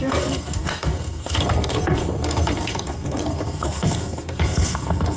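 Irregular clicks and knocks of hands handling a glass electric kettle with its lid open, with a small packet worked over the open top.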